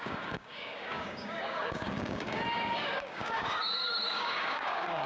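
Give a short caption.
Basketball game in a gym: spectators' voices talking and calling out, over a ball bouncing on the hardwood and sneakers squeaking on the court.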